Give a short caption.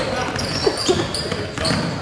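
Sounds of a basketball game in a gymnasium: a ball bouncing on the hardwood court and sneakers squeaking, with players and spectators calling out, all echoing in the large hall.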